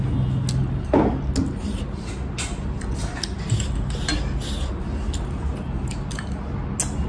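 Metal fork clinking and scraping against a ceramic plate and a small sauce bowl while noodles are eaten, a string of sharp clicks with a louder knock a little over half a second in. A steady low hum runs underneath.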